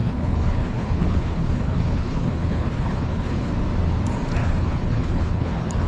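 Steady low background hum, with a few faint small ticks of parts being handled.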